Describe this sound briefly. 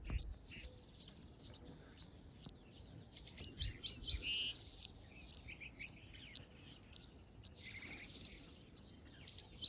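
Outdoor morning birdsong.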